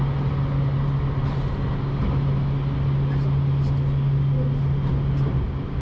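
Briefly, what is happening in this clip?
Electric limited-express train, 383 series, heard from inside the passenger car while running at speed.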